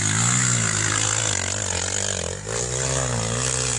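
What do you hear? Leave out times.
Dirt bike engine revving up and down hard under load on a steep, soft sand hill climb.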